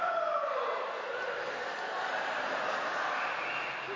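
Audience applauding and cheering, with a long falling whoop in the first second.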